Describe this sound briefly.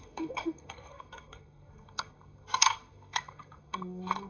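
Hard plastic action figures clacking against each other and tapping on a tile floor in a string of irregular sharp clicks.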